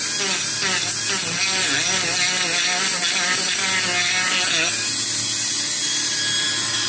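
Dremel rotary tool grinding into the dry deadwood of a privet (ligustro) bonsai trunk. The motor's whine wavers up and down in pitch as the bit bites into the wood, then holds steadier about four and a half seconds in.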